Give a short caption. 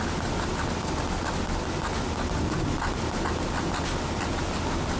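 Fountain pen with a metal nib writing small handwriting on paper: light scratching strokes with scattered small ticks as the nib lifts and lands, over a faint steady hiss.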